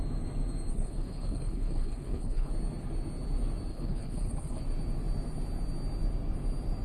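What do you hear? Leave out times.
Indesit front-loading washing machine spinning after the first rinse: the drum turns at speed with a steady deep rumble.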